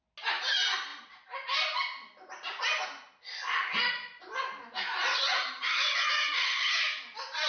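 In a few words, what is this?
cockatoo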